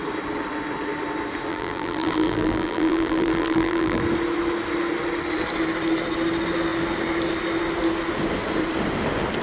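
Bluetran Lightning electric scooter riding at speed on a paved path: a steady motor whine over tyre and wind noise. The whine gets a little higher and louder about two seconds in, then eases off near the end.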